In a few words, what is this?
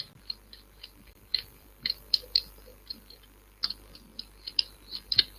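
computer clicks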